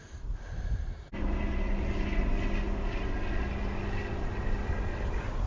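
Wind rumbling on the microphone, with the steady hum of a distant engine. It gets suddenly louder about a second in, and the hum fades out near the end.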